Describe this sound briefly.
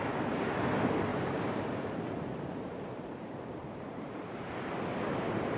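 Small ocean waves breaking and washing up a sandy beach.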